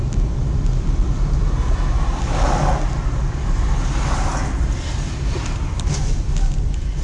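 Loud, steady low rumble of a moving car picked up by a dashcam: engine and road noise. There are brief louder swells about two and a half and four and a half seconds in, and a short thump near the end.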